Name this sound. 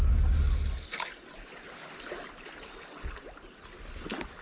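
stream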